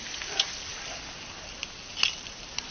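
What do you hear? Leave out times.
Salted amago sizzling on a wire grill over glowing coals, a steady hiss broken by sharp clicks and crackles.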